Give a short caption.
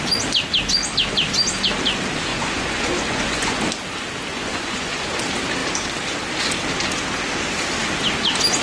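Steady rain falling on leaves.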